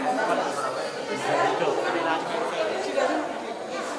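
Indistinct chatter: several people talking at once, with no one voice standing out.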